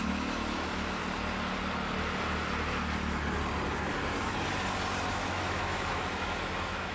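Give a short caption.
Farm tractor's engine running under load as it works a dry field.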